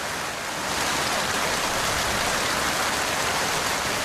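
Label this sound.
rain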